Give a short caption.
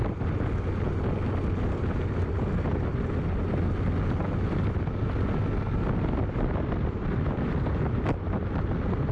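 Motorcycle riding at road speed: heavy wind buffeting on the microphone over a steady, low engine drone.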